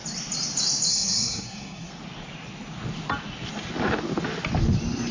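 A bird's rapid, high-pitched trill of quickly repeated notes for about two seconds, followed by two sharp clicks about three and four and a half seconds in.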